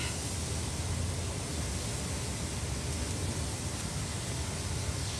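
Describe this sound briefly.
Steady, even rushing noise with a low rumble beneath it, unchanging throughout.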